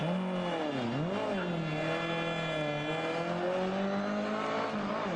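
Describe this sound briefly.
A Lada saloon rally car's four-cylinder engine revving hard on a stage.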